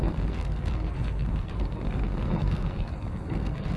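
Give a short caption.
Car driving along a gravel road, heard from inside the cabin: a steady low rumble of tyres and engine with a light crackle of small clicks from the gravel under the tyres.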